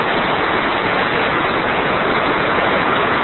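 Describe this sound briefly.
River water rushing steadily.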